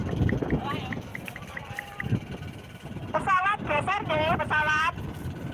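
Wind rumbling on the microphone in the open air, with a small row of faint ticks early on and a voice calling out loudly in several short bursts past the middle.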